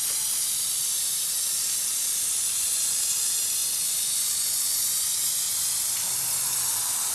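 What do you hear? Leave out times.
Aerosol can of Plasti Dip rubber coating spraying with a steady hiss as it is swept across a car's front grille and bumper.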